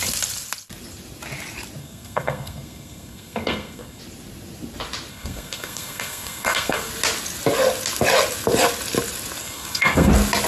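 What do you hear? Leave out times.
Garlic, chilli and curry leaves sizzling in hot oil in a pan as they are stirred with a wooden spatula.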